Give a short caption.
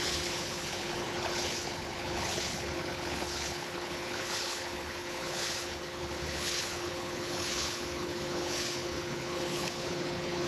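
Kubota M8200 tractor's four-cylinder diesel engine running at a steady speed as the loader tractor drives, its note holding one pitch throughout.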